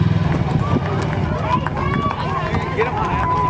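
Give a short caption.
Horse hooves clip-clopping on asphalt as mounted riders pass.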